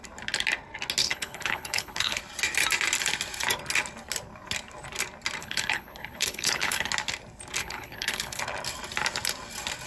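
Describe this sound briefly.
17 mm glass marbles running through a wooden marble machine: a continuous, irregular clatter of clicks and knocks as they roll and drop along bent steel-wire tracks and circle a wooden bowl.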